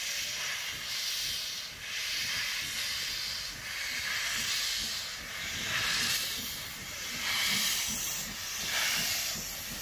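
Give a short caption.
Saddle-tank steam locomotive working a train past at low speed, its exhaust beating in an even chuff amid loud hissing steam.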